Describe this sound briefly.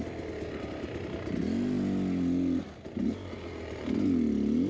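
Two-stroke dirt bike engine, a Beta X Trainer 300, revving up and down in repeated short throttle bursts as the bike is worked slowly over rocks and logs, with clatter from the bike on the rough ground.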